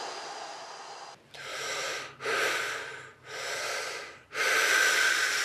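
A man's deep, forceful breathing during a freediver's diaphragm-stretching exercise. A long breath fades out, three short breaths follow in quick succession, and a long, loud breath starts about four and a half seconds in.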